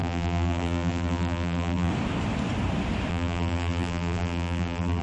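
Road traffic passing on a city street, with wind rumbling on the microphone.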